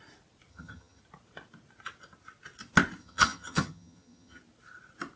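Light clicks and short scrapes of small screws and plastic computer-case parts being handled during reassembly, the loudest a few quick clicks about two and a half to three and a half seconds in.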